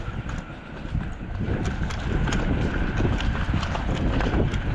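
Wind buffeting the microphone while riding along a street, with a running patter of small irregular clicks and rattles.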